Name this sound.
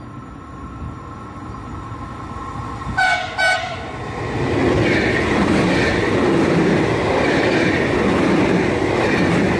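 train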